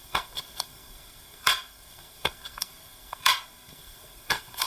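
Snap latches of a 3D-printed plastic photo frame clicking as the back panel is pressed into place: about nine sharp, separate clicks at uneven intervals, a few loud among fainter ticks. A really satisfying click, the sign of a latch that now fits well.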